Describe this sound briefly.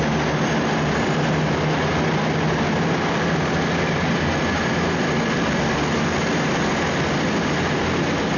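V/Line VLocity diesel multiple unit moving through the station.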